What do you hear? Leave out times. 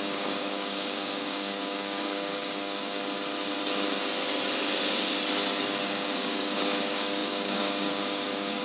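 Hot air rework station blower running steadily, a hum with a hiss on top, with a few light clicks as the circuit board is handled.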